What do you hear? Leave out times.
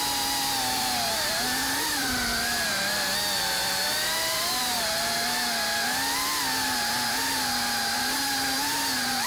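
FPV drone's electric motors and propellers whining, the pitch wavering up and down with the throttle.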